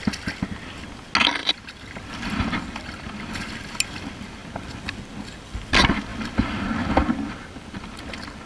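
Handling noise on a plastic sit-on-top kayak as a rope fish stringer with a metal clip is handled: two sharp knocks, about one and a half seconds in and again about six seconds in, among smaller taps and rustling.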